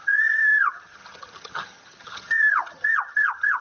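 A person whistling to call a dog: one long whistle that drops in pitch at its end, then a falling whistle and three short, quick falling whistles near the end.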